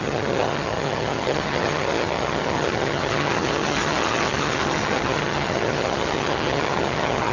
San Diego, New Taipei City - Sound of the waves
On the coast, Sound of the waves
Zoom H6 MS mic+ Rode NT4